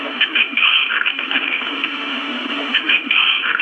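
Loud hiss and irregular crackling of an amplified, noise-boosted audio-recorder playback, heard through a television speaker with a narrow, tinny range.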